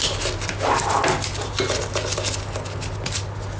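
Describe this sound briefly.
Toothbrush bristles scrubbing the soapy chassis of a 1/14-scale RC truck in quick, irregular scratchy strokes.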